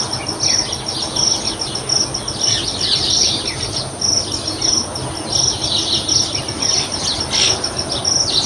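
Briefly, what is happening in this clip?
Outdoor dawn ambience of insects and birds.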